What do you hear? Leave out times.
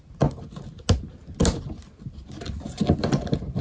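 Irregular small clicks, taps and scrapes of hands working inside an opened cordless drill, a thin pick prodding at the plastic housing and the motor's brush holder, with a few louder knocks.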